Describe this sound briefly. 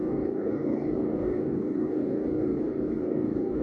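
Coleman CT200U mini bike's 196cc single-cylinder four-stroke engine running steadily under way.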